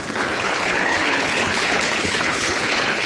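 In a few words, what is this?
applause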